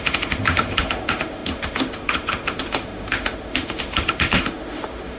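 Typing on a computer keyboard: a quick, uneven run of key clicks, the last few strokes the hardest, stopping about four and a half seconds in.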